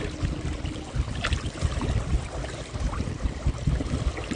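Lakeshore background: an uneven low rumble of wind buffeting the microphone over small lake waves lapping at the shore, with one faint click about one and a half seconds in.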